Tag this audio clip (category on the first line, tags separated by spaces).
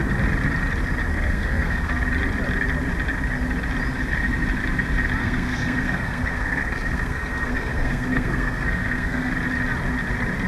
Soundscapes > Nature
data-to-sound modified-soundscape nature phenological-recording weather-data